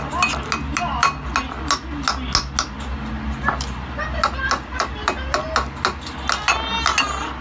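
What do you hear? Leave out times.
Metal spoon and fork clinking against a ceramic bowl as they chop and mash pieces of ripe mango.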